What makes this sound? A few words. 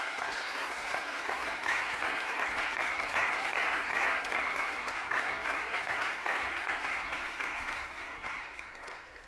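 audience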